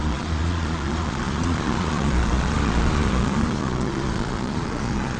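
Steady city street traffic noise, with a low rumble of passing vehicles that eases off a little over halfway through.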